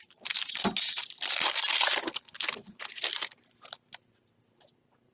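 Foil wrapper of a 2018 Donruss baseball card pack being torn open and crinkled for about three seconds, followed by a few faint ticks.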